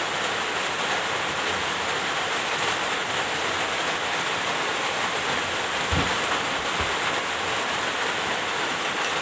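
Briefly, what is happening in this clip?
Steady, even hiss, with a few faint clicks and taps as metal engine parts and plastic packaging are handled.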